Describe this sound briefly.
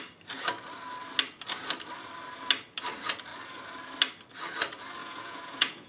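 Rotary dial of a Western Electric 233G three-slot payphone dialed through several digits in a row. After each wind-up the dial spins back with a whir and a run of clicks as it pulses out the digit, and the returns take a little longer as the digits go higher.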